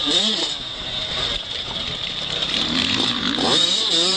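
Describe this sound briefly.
Yamaha YZ85 two-stroke motocross bike engine revving up and down again and again as it is ridden hard over a dirt track, heard from an onboard camera.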